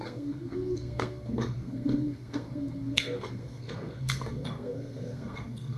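Close-miked chewing and eating: a run of small wet mouth clicks and smacks, with a sharper click about three seconds in.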